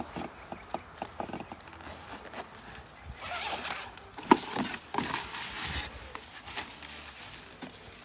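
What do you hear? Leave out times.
Cardboard box and packaging being handled and unpacked: irregular rustling, scraping and light knocks as a padded gig bag is pulled out of the box.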